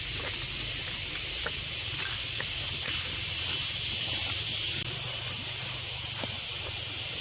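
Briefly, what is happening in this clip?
Steady high-pitched insect drone, with a few sharp clicks.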